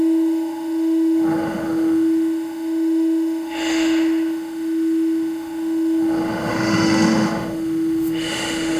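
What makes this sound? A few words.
singing bowl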